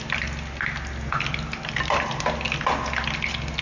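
Hot oil crackling and spitting with many sharp, irregular pops as prawn crackers fry in a frying pan. Water splashed into the frying oil is what makes it spatter.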